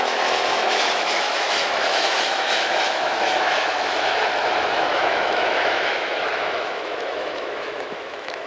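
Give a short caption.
Airbus A350-900's Rolls-Royce Trent XWB engines at takeoff thrust during the takeoff roll on a wet runway: a steady whine over a rushing noise that grows louder as the jet approaches.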